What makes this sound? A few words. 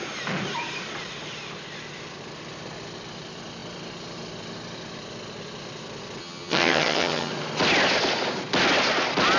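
rifle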